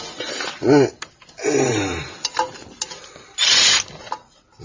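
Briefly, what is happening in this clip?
Hand tools clicking and scraping against the bolts of a Morris Minor's front timing cover as they are undone.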